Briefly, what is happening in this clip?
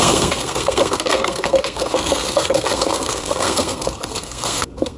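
Plastic bag of frozen blueberries crinkling as the berries are tipped out into a blender cup of ice, with many small clicks of the hard frozen berries landing.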